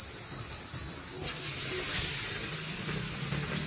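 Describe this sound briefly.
Hot oil sizzling steadily as bread pakoras deep-fry, a high, even hiss.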